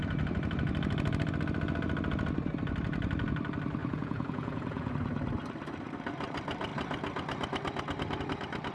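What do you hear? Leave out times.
Kubota single-cylinder diesel engines of two-wheel tractors running under load while hauling trailers of rice sacks: a rapid, knocking diesel chug, with engine speed rising and falling as they drive past.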